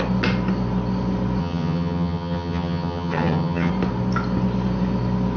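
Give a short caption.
A few light taps and clicks, several in quick pairs, as chocolate biscuits are set by hand onto the cream layer in a glass dish, over a steady low hum.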